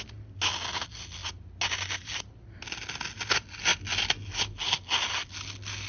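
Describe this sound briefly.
Metal fork digging into and scraping a block of green floral foam, crunching it in many short, irregular strokes with brief pauses between.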